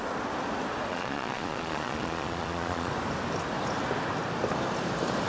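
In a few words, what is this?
traffic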